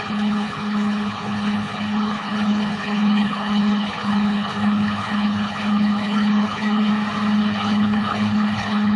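Caterpillar D6R XL bulldozer's diesel engine running under load as it pushes soil with its blade: a steady drone that throbs about three times a second.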